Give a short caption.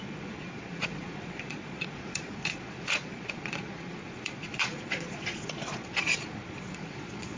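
Scattered light clicks and ticks from handling fine enamelled jumper wire and small hand tools over a mobile phone's circuit board.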